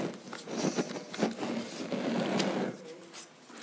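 Close rustling and clicking handling noise at a desk, a busy run of scraping and ticks that dies down about three seconds in.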